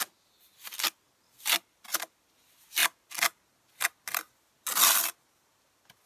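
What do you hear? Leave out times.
Steel trowel scraping along fresh mortar joints in brickwork: a run of short, separate strokes.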